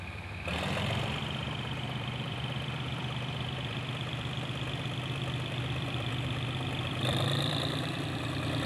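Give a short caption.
GE GEK-class diesel-electric locomotive 4042, running light.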